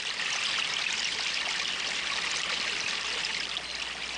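Shallow water splashing and trickling steadily, stirred by yellow-billed storks wading and feeding in the shallows.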